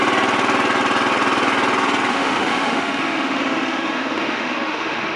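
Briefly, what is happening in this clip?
Kirloskar Mega T15 power tiller's single-cylinder diesel engine running steadily under load as it works the soil to form bunds.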